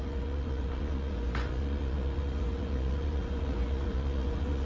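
A steady low mechanical hum with a faint whine in it, as from a running household appliance. There is a faint click about one and a half seconds in and a louder thump near the end.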